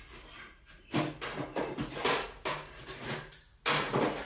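Small steel nuts and bolts rattling and clinking as they are handled and sorted by size, in four short bursts, the last the loudest.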